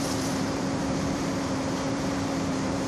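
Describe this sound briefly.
Fish-processing plant machinery running loudly and steadily, with a constant hum.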